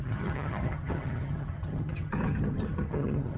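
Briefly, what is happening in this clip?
Wind buffeting the microphone on an open boat deck, a rough, unsteady low rumble.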